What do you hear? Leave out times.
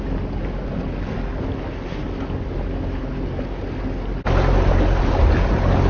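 Outboard motor running steadily as the boat moves, with water rushing past the hull and wind gusting on the microphone several times.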